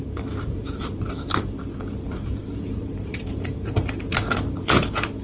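Light plastic clicks and taps as the opened SD card shell halves and the card's bare circuit board are handled and set down, with a sharper click about a second in and the loudest one about four and a half seconds in. A faint low hum runs underneath.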